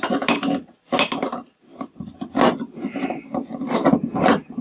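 An adjustable wrench and pliers clinking and scraping on the brass compression nuts of a copper-pipe tee fitting as the nuts are tightened against each other: a run of irregular metallic clicks and knocks, the sharpest about two and a half seconds in and again near the end.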